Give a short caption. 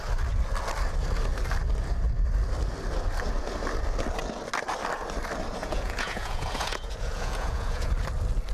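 Skateboard wheels rolling over concrete, a steady low rumble, broken several times by sharp clacks of the board's tail popping and landing.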